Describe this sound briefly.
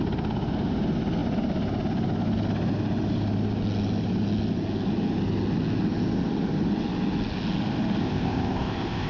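Sikorsky S-61 helicopter running on the ground with its rotors turning, its twin turboshaft engines and rotor making a steady, loud, low drone.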